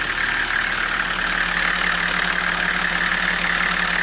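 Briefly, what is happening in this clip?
Toyota Coaster's 1HZ 4.2-litre straight-six diesel idling steadily, heard from inside the cabin with the engine hatch open.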